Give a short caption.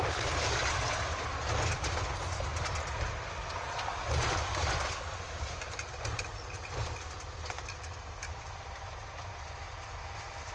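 Road noise heard from inside a moving car: a steady low rumble of engine and tyres.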